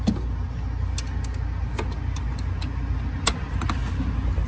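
Ratchet wrench giving scattered, irregular light clicks as it works a spark plug loose in short back-and-forth strokes on a 5.4 L Triton V8, over a steady low rumble.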